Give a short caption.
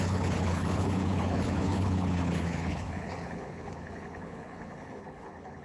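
A CrossCountry Voyager diesel multiple unit passing close at speed: a steady underfloor diesel engine drone over wheel and rail rush.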